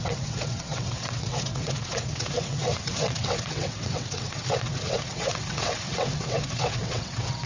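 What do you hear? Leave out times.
Open fire crackling and popping under rabbit meat roasting on a bamboo spit, over a steady hiss.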